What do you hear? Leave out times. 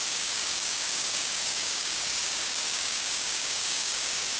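Loud, steady static hiss, brightest in the high frequencies, from a corrupted stretch of the recording.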